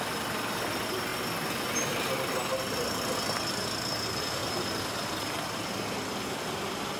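Steady city street noise, mainly road traffic running, with no single event standing out. A faint high steady tone lies underneath.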